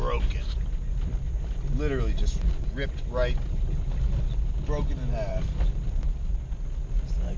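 Jeep ZJ driving slowly up a gravel trail, heard inside the cabin as a steady low rumble. Short, wavering, voice-like pitched sounds come and go over it every second or two.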